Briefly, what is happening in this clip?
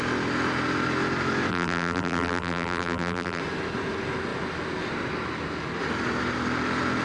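Motorcycle engine running at a steady cruise of about 55–60 km/h, heard from the rider's seat.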